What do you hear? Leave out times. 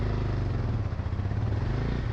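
Motorcycle engine running at low road speed.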